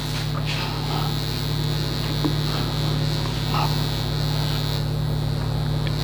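Steady electrical mains hum, with faint soft rubbing strokes of a cloth wiping marker off a whiteboard.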